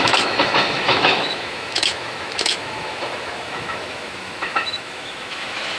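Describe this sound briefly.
Seibu 101-series electric train running away, its wheels clicking over rail joints.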